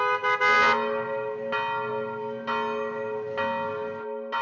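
Church bell ringing: a quick cluster of strikes at the start, then single strokes about once a second, each left to ring on.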